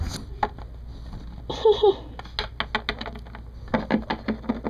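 Quick light clicks and taps of small plastic toy figures being moved about on a wooden tabletop, coming thick and fast in the second half.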